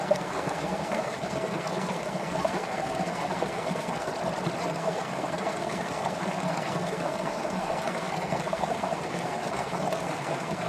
Boulder, CO, USA - faster flowing water
Around the bend near more intense water flow
14 February